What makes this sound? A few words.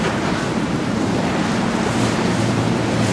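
motorboat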